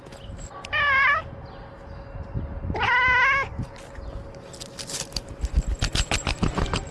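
A cat meowing twice, each call about half a second long with a wavering pitch. Then, from about five seconds in, dry fallen leaves crackling and rustling in quick sharp clicks as the cat scratches and paws at them.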